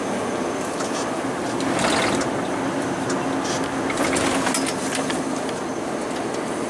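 Renault Range T520 lorry's 13-litre six-cylinder diesel droning steadily, heard from inside the cab on the move, with road and tyre noise. A brief louder rush comes about two seconds in, and a run of sharp clicks and rattles follows around four to five seconds.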